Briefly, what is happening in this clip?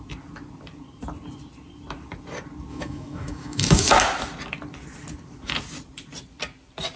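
Chef's knife cutting string beans on a plastic cutting board.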